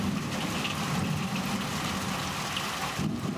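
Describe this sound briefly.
Thunderstorm: steady rain falling, with long rolls of thunder that swell and fade several times.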